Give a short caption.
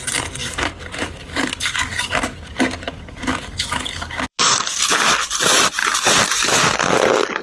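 Crunching and biting of hard clear ice chunks, with many sharp cracks and clicks.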